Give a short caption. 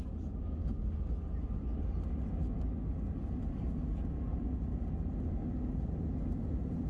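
Airliner cabin noise while the plane rolls along the runway: a steady, loud low rumble of engines and wheels.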